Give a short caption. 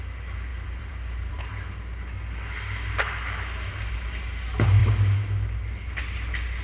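Ice hockey play on an indoor rink.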